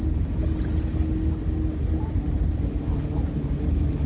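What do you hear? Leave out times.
A steady low engine hum over a constant rumble.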